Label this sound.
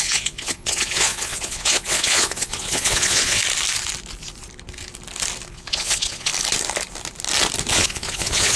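foil wrapper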